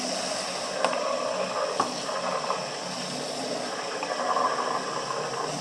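Espresso-making equipment running with a steady noise, with faint clicks about one and two seconds in.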